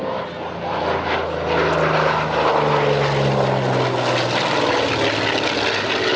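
Twin-engine propeller warbird's piston engines droning on a low pass, growing louder over the first two seconds, then sinking slowly in pitch as the plane goes by.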